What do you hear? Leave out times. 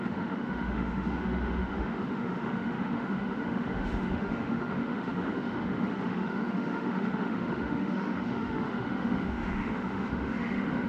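Steady background rumble, like distant road traffic.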